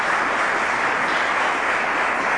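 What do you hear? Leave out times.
Audience applauding.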